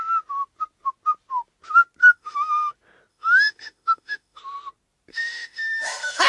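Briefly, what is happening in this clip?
A person whistling.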